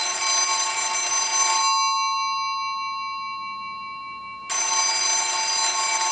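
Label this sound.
telephone ringer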